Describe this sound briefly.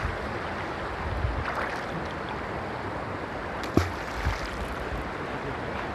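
Shallow river water flowing and lapping close to the microphone.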